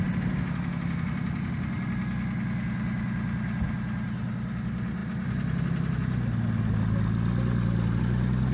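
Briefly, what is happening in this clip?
A 4x4 off-roader's engine running steadily.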